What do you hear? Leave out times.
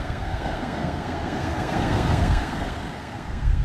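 Surf washing onto a small sandy beach below, a steady rushing hiss.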